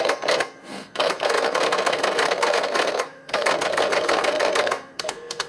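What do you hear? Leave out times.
Brother BP-30 pen plotter typewriter printing.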